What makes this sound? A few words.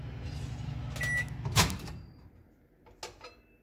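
microwave oven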